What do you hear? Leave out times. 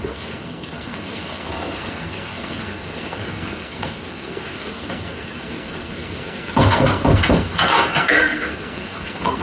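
Aloo qeema cooked down until its oil has separated, sizzling steadily in a pan on a gas stove.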